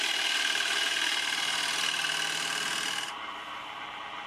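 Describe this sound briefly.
Square-shank carbide turning tool cutting into the face of a wooden disc spinning on a Laguna Revo 12/16 wood lathe: a steady scraping cut over the running lathe as a recess is hollowed out.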